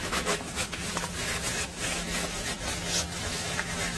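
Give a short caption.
Paper towel rubbing and wiping a paste finish over a wooden molding plane, in bouts of brisk friction strokes with short pauses between them.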